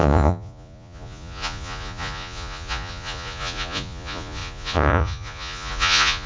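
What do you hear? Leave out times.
Hand tools and metal suspension parts clinking and knocking as a UTV's front coil-over shock is unbolted and pulled free.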